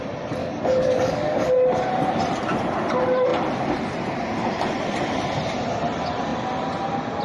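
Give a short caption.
Red articulated electric tram running past on street track: wheels clicking over rail joints.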